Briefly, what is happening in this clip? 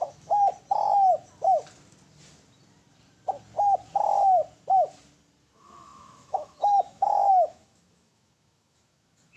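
Spotted dove (derkuku) cooing.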